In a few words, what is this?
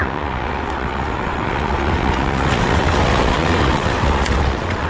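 dog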